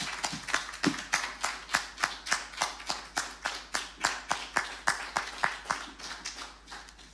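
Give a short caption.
Applause from a small audience.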